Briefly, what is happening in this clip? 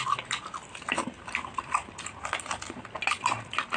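A person chewing and biting crunchy fried duck eaten by hand off the bone: wet chewing, crunching and frequent sharp clicks.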